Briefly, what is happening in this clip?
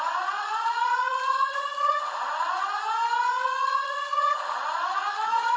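Fire alarm evacuation signal sounding from a wall-mounted alarm speaker in a test.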